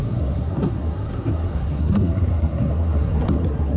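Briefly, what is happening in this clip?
Car driving on a wet road heard from inside the cabin: a steady low road-and-engine rumble with scattered sharp taps.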